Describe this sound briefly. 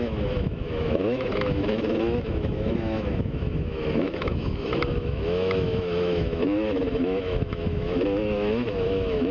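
Two-stroke Honda dirt bike engine, heard from a helmet camera, revving up and down through the gears.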